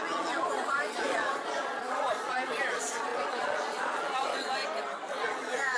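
Speech: close-up talking over the chatter of a crowd in a large hall.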